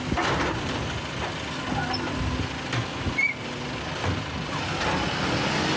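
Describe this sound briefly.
Volvo side-loader garbage truck collecting wheelie bins.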